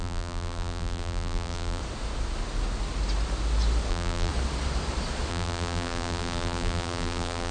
Tempelhofer Feld, Berlin, Deutschland - spring sunday, wind in poplars
easter Sunday late afternoon, nice breeze in my beloved group of poplar trees on former Tempelhof airport.
(Sony PCM D50, DPA4060)
Berlin, Germany, April 2014